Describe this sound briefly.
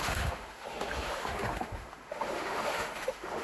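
Water sloshing and splashing around a canoe in uneven surges, with small knocks.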